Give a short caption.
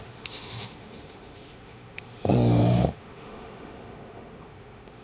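Pug snoring in its sleep.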